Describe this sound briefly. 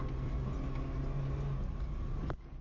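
Rally car's engine running hard at high revs, heard inside the cabin, with stones and gravel clattering against the body.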